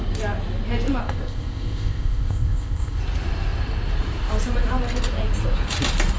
cologne, chlodwigplatz, schlüsselanfertigung
soundmap: köln/ nrw
schluesselanfertigung, kundengespräch und maschinengeräusch, im hintergrund baugeräusche vom chlodwigplatz
project: social ambiences/ listen to the people - in & outdoor nearfield
5 June, 20:39